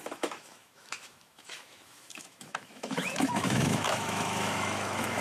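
A few scattered clicks, then about three seconds in a portable generator's small engine starts up and settles into a steady run.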